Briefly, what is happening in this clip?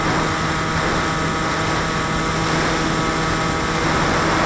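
Electric motor and propeller of a battery-powered radio-controlled aircraft whining loudly, heard from its onboard camera, over rushing air.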